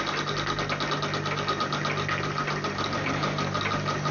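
Bowman E158 model steam engine running down with its burner turned off: a fast, even ticking from the engine and its meshing gears, the beat spacing out as the gearing's drag slows it toward a stop.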